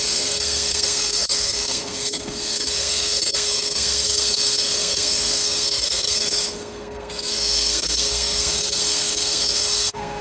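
Hand-held sandblast gun with a homemade brass nozzle firing inside a blast cabinet: a loud, steady hiss of compressed air that stops briefly twice, around one and a half seconds in and about six and a half seconds in, and cuts off suddenly about nine and a half seconds in.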